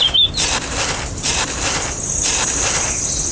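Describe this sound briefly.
Small birds chirping and calling in quick high glides.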